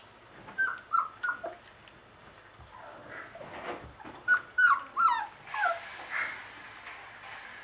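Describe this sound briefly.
Young Basset Artésien Normand puppies whimpering and yipping in short, high squeaks.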